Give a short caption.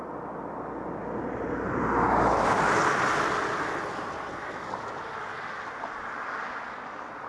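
A car passing on the road.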